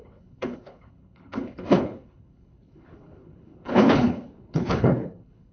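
Plastic ice container set into a refrigerator's freezer drawer with several quick knocks and scrapes, then the freezer drawer is pushed shut on its slide rails, the loudest sound, about three and a half seconds in.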